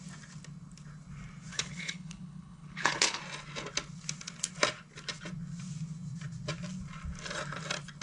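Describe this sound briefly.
Close handling sounds of a Palomar knot in fishing shock leader being pulled tight on a metal snap held in pliers.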